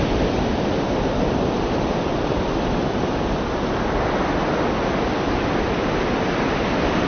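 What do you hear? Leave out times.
Atlantic Ocean surf breaking and washing up the beach in a steady rush that swells and eases gently.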